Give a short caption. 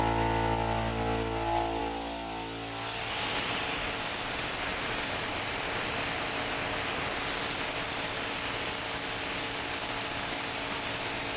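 Steady high-pitched hiss of air blowing onto the steel plate, with a motor hum under it.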